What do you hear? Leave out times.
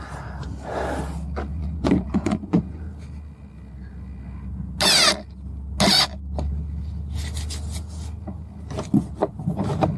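Handheld cordless screwdriver driving in the screws of an RV door deadbolt.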